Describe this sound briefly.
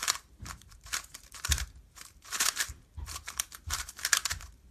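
Rapid clicking and clacking of a 3x3 speedcube, an X-Man Tornado V2, being turned fast during a timed solve: quick bursts of plastic turning clicks with short pauses between them. The cube is freshly unboxed, heavily lubed and still tight.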